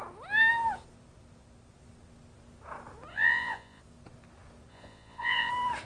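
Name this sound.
kitten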